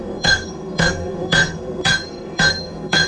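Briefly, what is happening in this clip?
Blacksmith's hand hammer striking hot steel on an anvil, each blow ringing.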